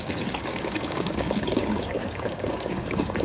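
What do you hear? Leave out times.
Concentrated liquid bleach pouring steadily from a plastic jug into a plastic bucket of soapy water.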